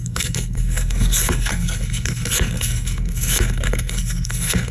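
Crinkly plastic wrapper of a trading-card pack and the cards inside being handled: a faint rustle with a sharp crackle about once a second.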